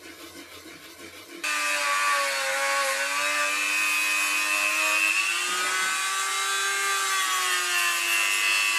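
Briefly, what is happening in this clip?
Cast brass being sawn and worked.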